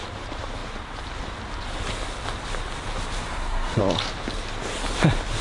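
Wind noise on the microphone, a steady rushing with a low rumble, together with the rustle of footsteps and clothing while walking outdoors. A brief vocal sound comes about three and a half seconds in.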